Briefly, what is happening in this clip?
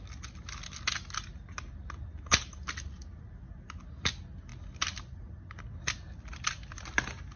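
Irregular sharp clicks, snaps and scrapes of a plastic three-pole circuit breaker being handled and worked at with hand tools, over a low steady hum.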